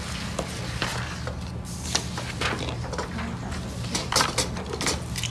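Small plastic connecting cubes clicking and clattering as they are picked from a tub and stacked on a table, in short irregular knocks that come thicker in the second half. A steady low hum sits underneath.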